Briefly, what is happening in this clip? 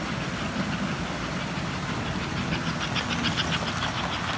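Several vintage American Flyer toy trains running on their track, a steady mechanical rumble of motors and wheels.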